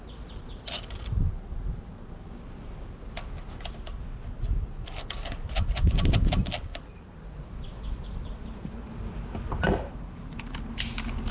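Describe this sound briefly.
Metal parts clinking and clicking as the nut and washer are fitted onto an outboard's flywheel by hand.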